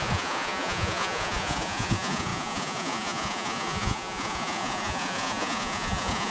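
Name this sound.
stream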